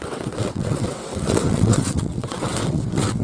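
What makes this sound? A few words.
wind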